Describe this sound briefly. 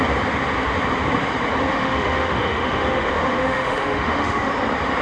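Sotetsu 10000 series electric train running at a steady speed.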